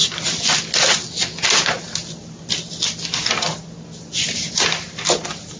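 Paper pages in a ring binder being turned and brushed by hand: a series of short, uneven rustles and swishes. A faint steady low hum runs underneath.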